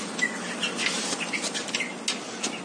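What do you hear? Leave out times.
Irregular knocks and clicks with a few short, high cheeps from broiler chicks.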